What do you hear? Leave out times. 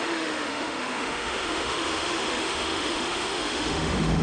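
Heavy diesel trucks driving past in traffic.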